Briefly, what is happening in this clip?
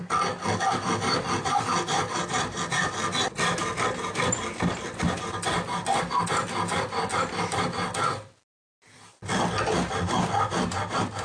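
Hand saw cutting through a wooden block held in a vise, in quick, steady back-and-forth strokes, stopping briefly a few times.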